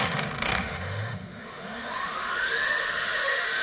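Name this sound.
concrete saw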